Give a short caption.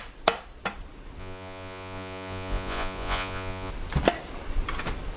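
An orange mallet tapping on an NP242 transfer case housing.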